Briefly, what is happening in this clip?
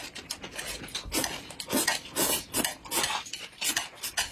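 Close-miked eating sounds: rapid wet chewing and mouth clicks.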